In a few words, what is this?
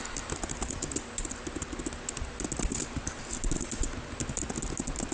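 keyboard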